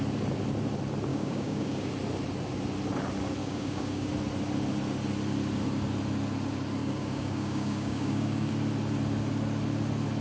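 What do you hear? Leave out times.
Sea-Doo personal watercraft engine running steadily at cruising speed, with a rush of water from the hull and jet spray.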